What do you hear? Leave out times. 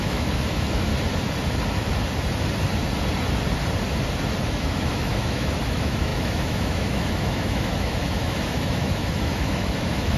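Upper Tahquamenon Falls, a wide river waterfall, pouring over its ledge: a steady, deep rush of falling water.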